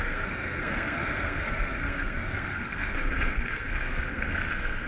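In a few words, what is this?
skis on snow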